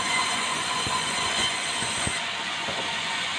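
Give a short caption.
Sawmill band saw running steadily and cutting debarked meranti timber fed along a roller table, with machine rattle over the cut.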